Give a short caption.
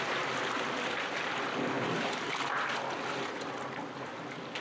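Yamaha FX 160 jet ski engine running, its jet pump churning the pool water, the sound slowly dying away.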